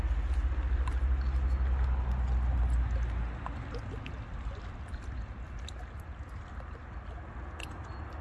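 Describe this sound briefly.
Small lake waves lapping and splashing against shoreline rocks, a steady watery wash with small clicks and splashes.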